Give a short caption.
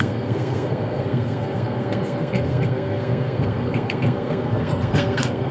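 Typing on a laptop keyboard: soft, irregularly spaced key clicks.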